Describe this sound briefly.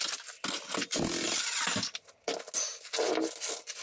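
Broken chunks of concrete slab clinking and scraping as they are picked up and piled by hand.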